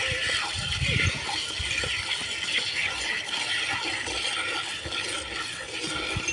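Milk streams squirting from a cow's teats into a metal bucket during hand milking: an even hissing spray. A few low thumps stand out near the start and again near the end.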